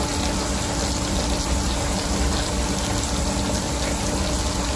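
Thin pork chops deep-frying in hot oil: a steady bubbling sizzle, with a low steady hum beneath it.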